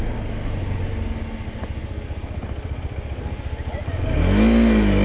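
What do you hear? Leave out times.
KTM 390 Adventure's single-cylinder engine pulling uphill, with a low road and wind rumble.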